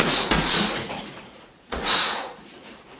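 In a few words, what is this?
heavy bag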